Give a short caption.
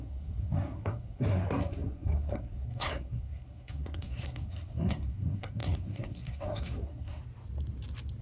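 Foil seal lids being peeled off small plastic gouache paint cups by hand.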